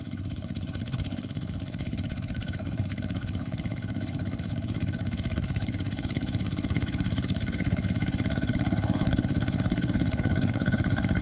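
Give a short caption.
Single-cylinder diesel engine of a two-wheel walking tractor running under load as it hauls a trailer of rice sacks through deep mud.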